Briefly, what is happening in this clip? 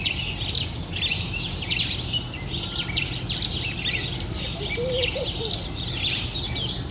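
Dawn chorus of many small birds chirping rapidly and without pause in the trees, over a steady low background rumble.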